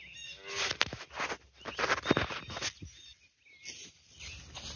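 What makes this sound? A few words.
handling noise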